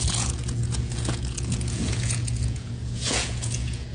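Crinkling and rustling of plastic packaging as packs of paper heart doilies are handled, with the loudest rustle near the start and another sharp crinkle about three seconds in.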